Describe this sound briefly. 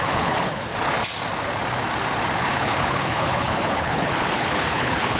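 Fire rescue truck's diesel engine running as it pulls out and turns onto the road, with a steady rush of noise throughout.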